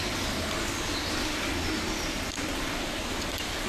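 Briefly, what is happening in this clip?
Small battery-powered toy electric drill whirring with a high, steady whine as it drives a screw into a plastic toy wheel.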